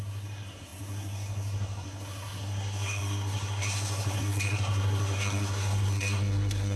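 Diesel freight locomotives running past with a steady low engine drone that grows louder as they approach, with a string of sharp metallic clicks from about three seconds in.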